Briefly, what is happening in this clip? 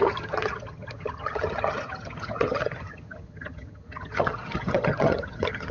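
A caught fish thrashing in a plastic tub of water.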